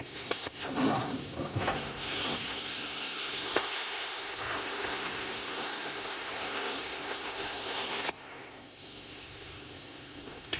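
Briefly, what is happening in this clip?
Plasma cutter hissing as it cuts through a dishwasher's sheet-metal frame, in several long runs with short breaks where the trigger is released.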